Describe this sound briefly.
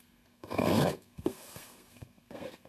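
Cardboard shipping box opened by hand.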